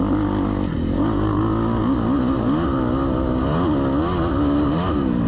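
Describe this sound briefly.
Enduro dirt bike engine revving up and down over and over as the throttle is opened and closed, with brief dips between bursts.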